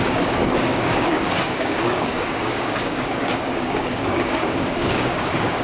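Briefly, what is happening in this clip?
Dense, continuous splashing of a pack of swimmers diving in off a pontoon and setting off front crawl in open water, arms churning the surface.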